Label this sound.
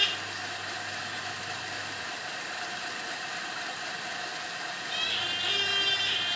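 motor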